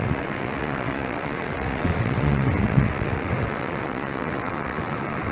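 Steady outdoor noise of a snowbound city street in a blizzard, with wind buffeting the microphone in a low, uneven rumble that swells about two seconds in.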